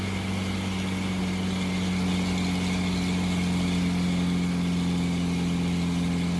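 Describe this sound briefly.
Mitsubishi Canter 4x4 dump truck's diesel engine running steadily as the loaded truck drives, heard from inside the cab.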